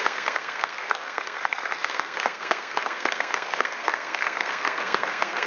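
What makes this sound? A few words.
applause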